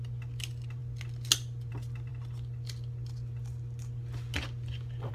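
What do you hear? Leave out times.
Hands handling and folding printed card-stock passes.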